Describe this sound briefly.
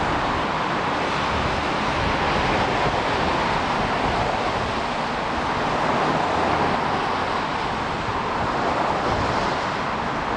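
Steady outdoor rushing noise that swells and eases slowly, with no single engine, horn or wheel sound standing out.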